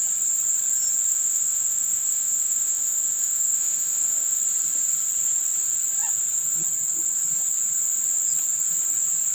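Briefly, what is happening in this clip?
Steady high-pitched drone of insects such as crickets or cicadas.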